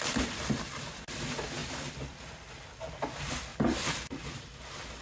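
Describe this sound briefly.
Plastic bubble wrap rustling and crinkling as hands dig through a cardboard box of packing, with a few sharp knocks along the way.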